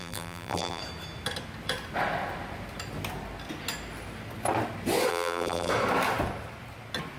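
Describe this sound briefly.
Scattered metallic clinks and taps of a wrench, nuts and a steel disc as a homemade steel jig is bolted to a wheel hub bearing for pressing the hub out.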